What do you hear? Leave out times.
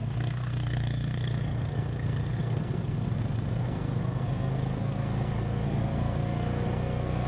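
ATV engine running at a steady speed, a continuous low drone that holds nearly the same pitch.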